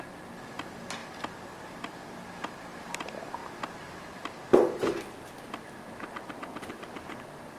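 A cat moving on a corrugated-cardboard scratcher: scattered light clicks and taps, a quick run of ticks near the end, and one louder thump about four and a half seconds in.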